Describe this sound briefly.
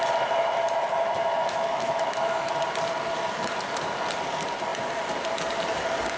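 MTH Premier O-gauge three-rail model train running past: a steady drone from the SD70M locomotive that fades as it moves off, with the passenger cars' wheels clicking over the track joints.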